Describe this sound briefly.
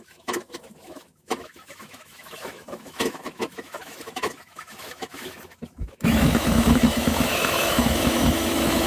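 Electric hand mixer whipping a white mixture in a bowl.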